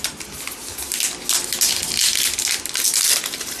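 Plastic trading-card pack wrapper crinkling and crackling in the hands as it is pulled open, in an irregular run of rustles.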